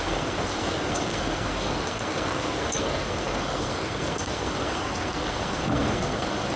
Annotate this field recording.
Rain field recording made from a window during the COVID-19 lockdown.